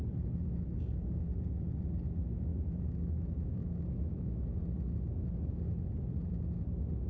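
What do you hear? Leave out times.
Airbus A330 cabin noise over the wing during the climb after takeoff: engines and airflow make a steady low rumble with a faint hum.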